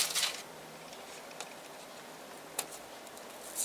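Blue painter's tape being peeled off an aluminium sheet: a short tearing rip at the start, then a quiet stretch with a single tick, and fingers rustling at the tape's edge near the end.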